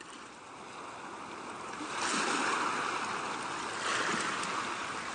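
Sea waves washing in, fading up from quiet and swelling twice, about one and a half seconds in and again about three and a half seconds in.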